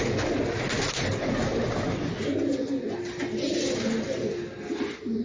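Several domestic pigeons cooing, low rolling coos overlapping one another, with a short lull near the end.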